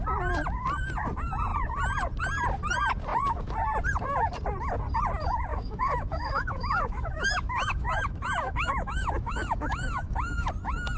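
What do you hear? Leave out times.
A litter of young puppies whimpering, many short high rising-and-falling cries overlapping one another.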